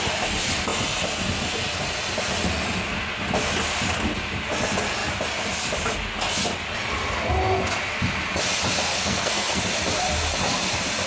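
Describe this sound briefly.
Automated tray-handling production line running, its conveyors and pneumatic grippers giving a steady machine hiss.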